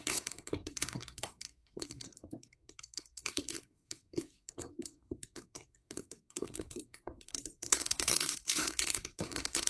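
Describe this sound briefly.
Small clicks and taps of hands and tools on a smartphone.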